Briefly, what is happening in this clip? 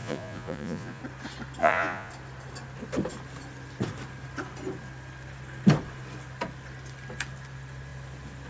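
Scattered knocks and clunks on wood from work inside a wooden smokehouse.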